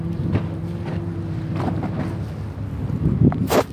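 Steady low drone of a ferry's engine for about two and a half seconds, over wind rumbling on the microphone. Near the end, gusts buffet the microphone loudly.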